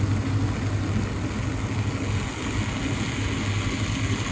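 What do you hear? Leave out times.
Electric pottery wheel motor humming steadily while a trimming tool scrapes the spinning stoneware plate, a dry scratchy hiss, on a final pass to clean ridges out of the foot.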